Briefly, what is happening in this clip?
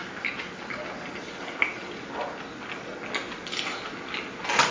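Soft, irregular wet mouth clicks and lip smacks of a person chewing food with the mouth closed.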